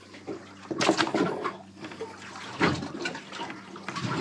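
A landed reef fish struggling on a boat's cutting board while held down: a few irregular bouts of wet slapping and splashing.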